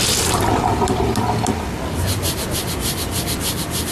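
Tap water running briefly over a toothbrush, then three light clicks, then the faint, quick, even scrubbing of a toothbrush on teeth, about six strokes a second.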